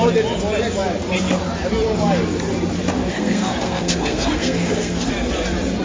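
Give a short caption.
Indistinct talk of several people over a steady low hum.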